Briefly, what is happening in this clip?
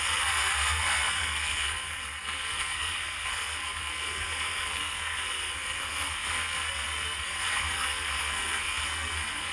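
Wind rushing over the microphone of a Honda CBR250R motorcycle riding at road speed, with the bike running underneath. The rush is loud and steady.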